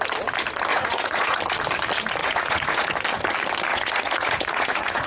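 Crowd of spectators applauding steadily, many hands clapping at once.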